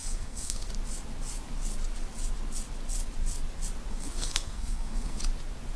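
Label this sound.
scissors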